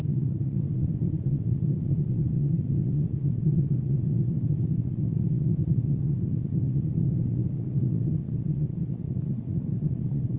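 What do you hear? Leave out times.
Steady low cabin drone of an Airbus A330 in flight, heard from inside the passenger cabin: its Rolls-Royce Trent 700 engines and the airflow over the fuselage make an even, unchanging rumble.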